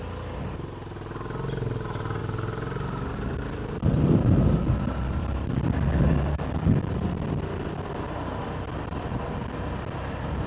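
Wind buffeting a wireless lavalier mic in a motorcycle helmet while riding, over the steady drone of the motorcycle and road traffic. The wind gusts much harder from about three and a half to six and a half seconds in.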